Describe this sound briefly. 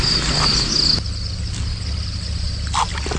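Outdoor ambience.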